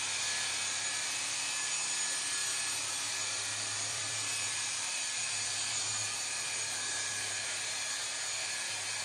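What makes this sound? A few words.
rotary polisher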